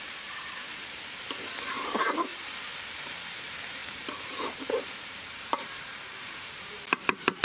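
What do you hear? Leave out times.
Chopped carrot, broccoli and potato sizzling in oil in a large wok with a steady frying hiss as they are stirred.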